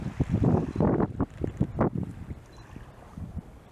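Wind buffeting the microphone in irregular gusts, strongest in the first two seconds and easing after.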